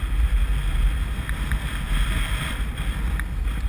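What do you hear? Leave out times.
Wind buffeting an action camera's microphone as it moves downhill on a skier, with a steady low rumble, and the hiss and scrape of skis running over packed snow that grows brighter in stretches.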